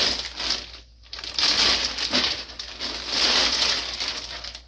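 Crinkling and rustling of a jacket's fabric as a hand rummages inside it for the size tag, in three bursts with short pauses, and a short sharp click near the end.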